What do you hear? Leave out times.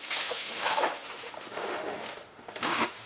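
Water running and splashing, with scattered clinks and knocks like dishes being handled.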